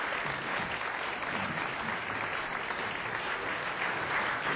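A studio audience applauding: many hands clapping together in a dense, steady sound.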